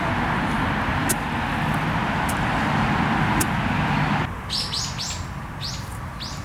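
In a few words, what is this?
golf shot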